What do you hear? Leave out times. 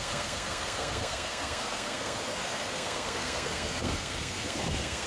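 Mountain stream waterfalls pouring over boulders into a pool: a steady rush of falling water. Its tone and loudness change abruptly a few times.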